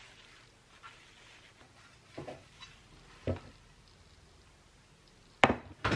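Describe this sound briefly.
Glass baking dish handled on a granite countertop: faint paper-towel wiping, two knocks.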